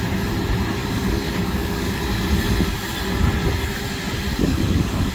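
Steady, low outdoor rumble with a fainter hiss above it and no distinct single event.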